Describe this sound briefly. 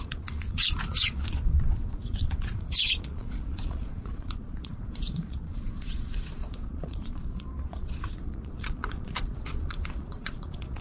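Eurasian tree sparrows pecking and cracking seed in a wooden feeder tray close to the microphone: a scatter of sharp little pecks and crunches, with a few short chirps.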